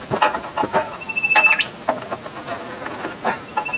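A high animal call, a held whistle-like note ending in a quick flick of pitch, heard twice about two and a half seconds apart, over scattered light clicks and knocks of hand work on metal.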